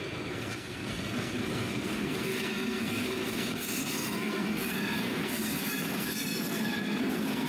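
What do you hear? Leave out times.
Electric multiple unit passing close by, a steady rumble of wheels on rail with scattered clicks over the rail joints and faint squealing tones from the wheels.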